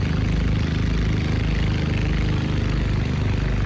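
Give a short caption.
Walk-behind gas snowblower running steadily under load as it clears deep snow, its small engine holding an even, unbroken drone.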